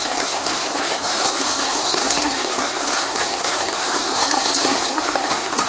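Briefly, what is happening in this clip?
Toilet brush scrubbing a porcelain toilet bowl through sudsy cleaning-solution water: a continuous swishing and scrubbing of bristles against the bowl.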